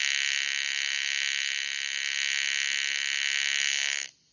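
TIG welding arc running on a cast iron engine block as aluminum bronze filler rod is fed into the crack repair: a steady high-pitched buzz and hiss that cuts off abruptly about four seconds in when the arc is stopped.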